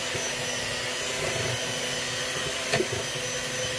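Electric hand mixer running steadily, its beaters creaming softened butter in a bowl, with one sharp knock about three seconds in.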